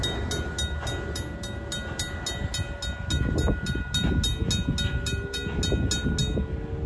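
RACO mechanical crossing bell ringing at about four strikes a second, then stopping near the end once the train has cleared the crossing. Under it, the low rumble of Union Pacific freight cars rolling away over the rails.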